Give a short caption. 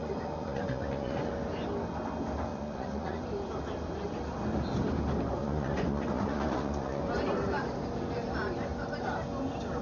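Inside the passenger car of an SMRT C151 train running on elevated track: a continuous rumble of wheels on rail.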